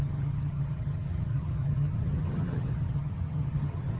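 A low rumble with a faint drone that shifts slightly in pitch, a little louder in the middle.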